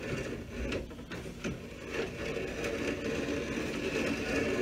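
A cobbler's 5-in-1 cutter trimming the excess leather off a new sole: faint scrapes and clicks at irregular moments over a steady machine hum.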